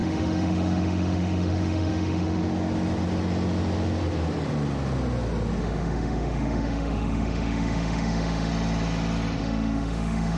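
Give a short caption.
Ride-on mower engine running under way.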